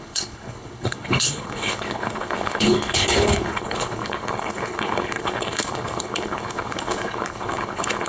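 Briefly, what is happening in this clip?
Shrimp in coconut milk coming to a boil in a pan, bubbling and foaming steadily.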